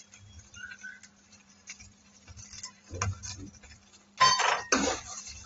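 Mostly near silence with a few light clinks of a metal spoon against a steel pan; the two loudest come about four and four and a half seconds in, each with a short ring.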